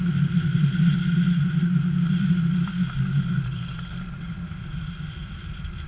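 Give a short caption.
Car driving on a gravel road.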